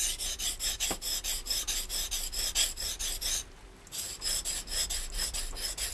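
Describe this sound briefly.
Steel knife blade of a Schrade F57 being ground on a wet Naniwa Pro 320 grit round water stone.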